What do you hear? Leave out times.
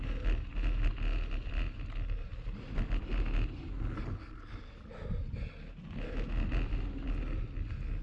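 Mountain bike rolling fast along a dirt singletrack: wind rumble on the camera microphone, tyre noise over dirt and leaves, and the frequent clicks and rattles of the bike over bumps.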